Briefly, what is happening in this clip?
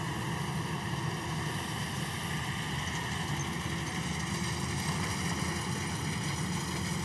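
FMWorld Ruilong rice combine harvester running as it cuts paddy, a steady engine drone.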